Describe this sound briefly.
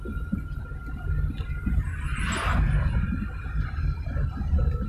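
Low, steady rumble of a car's engine and road noise heard from inside the cabin while driving.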